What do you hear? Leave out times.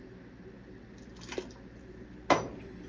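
Kitchen utensils knocking and scraping against cookware: a few light clinks and scrapes.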